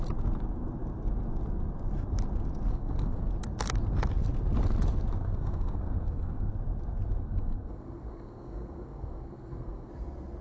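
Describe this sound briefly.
Car on the move: steady engine and road noise, heavy in the low end.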